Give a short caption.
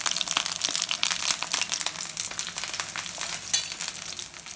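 Cabbage-leaf chicken dumplings sizzling and crackling as they pan-fry in oil.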